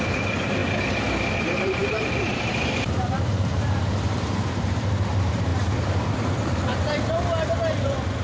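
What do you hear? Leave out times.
Street traffic with a large bus's engine running close by at low speed.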